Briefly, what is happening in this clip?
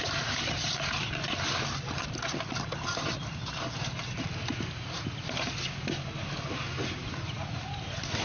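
Hands rubbing sauce into a whole fish in an aluminium bowl: wet squishing and slapping, with many small clicks and knocks of hands and fish against the metal bowl.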